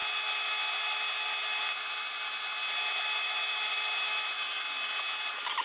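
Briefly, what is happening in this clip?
Makeblock Laserbox Pro laser cutter running a cutting job in a sped-up recording: a steady hiss with several steady high tones and a few light ticks.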